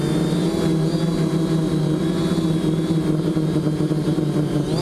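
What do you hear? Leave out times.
Quadcopter's electric motors and propellers whining in flight, a steady buzz whose pitch dips and climbs several times with throttle changes. Air rushes over the onboard camera in stretches.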